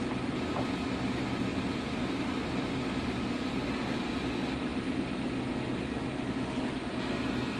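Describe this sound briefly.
Steady mechanical hum with an even hiss, unchanging throughout, with a couple of faint clicks.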